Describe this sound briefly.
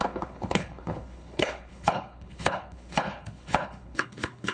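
Wüsthof chef's knife slicing a Korean large green onion (daepa) into rounds on a wooden cutting board: a run of crisp knife strikes on the board.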